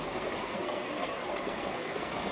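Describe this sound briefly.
Shallow rocky mountain creek running over stones: a steady, even rush of water.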